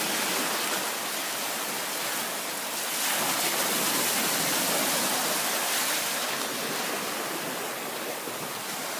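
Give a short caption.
Small bay waves breaking and washing up onto a sandy beach.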